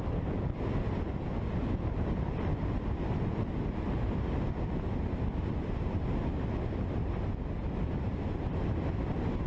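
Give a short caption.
Alfa Romeo 33 driving at road speed: a steady rumble of engine, tyre and wind noise, with wind buffeting the microphone.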